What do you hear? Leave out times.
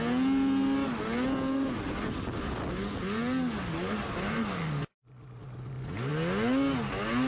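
Arctic Cat mountain snowmobile engine under constant throttle changes while riding deep powder.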